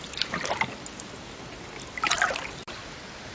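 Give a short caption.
Shallow stream water splashing and sloshing around wading boots and hands, in several short bursts.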